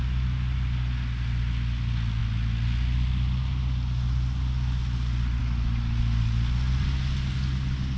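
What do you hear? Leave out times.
Ford 8N tractor's four-cylinder flathead engine running steadily.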